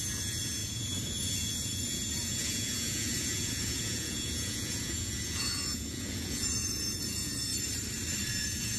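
Loaded tank cars of a freight train rolling steadily past, a continuous low rumble of steel wheels on rail with a thin, high wheel squeal held over it.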